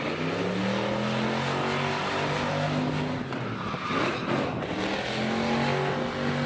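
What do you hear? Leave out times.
Car engine revving hard during a burnout, holding high revs and dipping and climbing again over and over, with tyres screeching as the car spins donuts.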